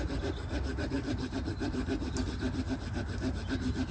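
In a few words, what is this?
hand saw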